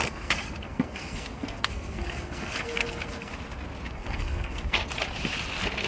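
Sheets of drawing paper rustling and being gathered up off stone steps, with many light clicks and ticks over a steady low rumble of wind on the microphone.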